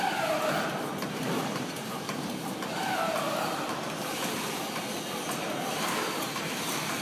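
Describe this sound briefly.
Non-woven sheet cutting machine, a computer-controlled breadthwise cutter, running with a steady mechanical noise.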